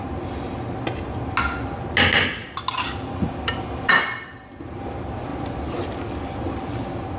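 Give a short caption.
Spoon clinking and scraping against a stainless-steel stockpot as roux mixed with water is stirred into gumbo.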